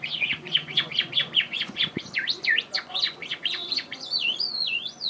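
A man imitating birdsong with his mouth: a fast run of short high chirps, then from about halfway longer swooping whistles that rise and fall.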